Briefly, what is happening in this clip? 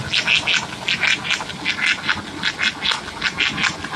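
Scotch tape printing machine running.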